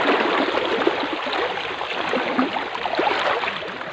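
Irrigation water flowing steadily along an old sheet-metal aqueduct channel, an even running-water sound.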